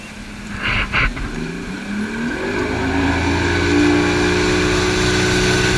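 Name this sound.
outboard motor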